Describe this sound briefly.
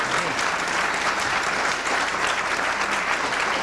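Audience applauding.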